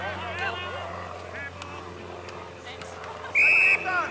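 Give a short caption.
Players on the field shouting calls to each other.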